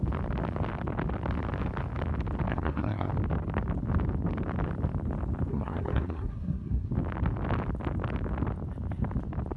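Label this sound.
wind noise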